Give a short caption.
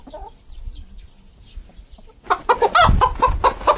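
Chickens.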